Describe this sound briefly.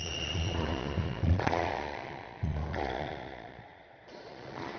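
A squash rally.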